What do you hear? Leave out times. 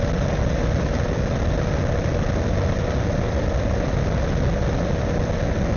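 Ultralight trike's engine and propeller running steadily in flight, heard close up from the tail boom, mixed with a rush of wind over the microphone.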